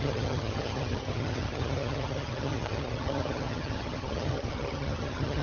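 Wind buffeting the microphone over the steady hum of a large honeybee colony, with masses of bees in the air around a freshly opened hive.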